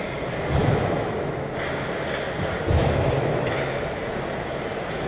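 Ice hockey game in an arena: a steady rumbling din of play on the ice, with two dull thumps about one second and two and a half seconds in.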